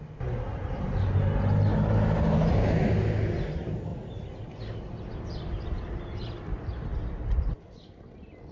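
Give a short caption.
A bicycle coasting, with the buzz of a Profile Elite rear hub's freewheel and wind rushing over the microphone.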